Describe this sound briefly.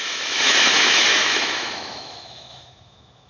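Homemade sugar rocket engine (potassium nitrate and sugar propellant in a clamped pipe) firing in a static test.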